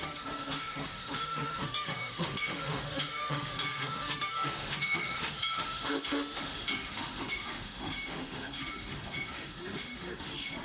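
Narrow-gauge steam locomotive passing at low speed with steam hissing, then its open passenger cars rolling by on the rails, while a bell rings steadily and repeatedly.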